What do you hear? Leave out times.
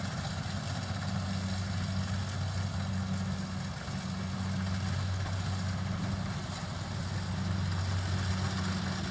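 Combine harvester engines running steadily under load while cutting rice, the nearer machine a Kubota, a constant low engine hum.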